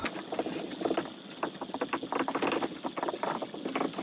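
Dry-erase marker writing on a whiteboard: faint, quick, irregular scratches and taps of the felt tip as a line of handwriting goes down.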